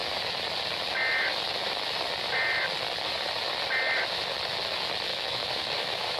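NOAA weather radio receiver playing a weak, hissy broadcast. It gives three short two-tone data bursts about 1.4 seconds apart: the EAS end-of-message code that closes a Required Weekly Test. The hiss cuts off suddenly near the end as the receiver mutes.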